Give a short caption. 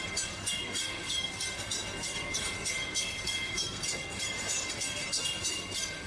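Western Cullen Hayes mechanical crossing bells ringing with a rapid, steady stroke. Under them runs the low rumble of a slow freight train's hopper and tank cars rolling through the crossing.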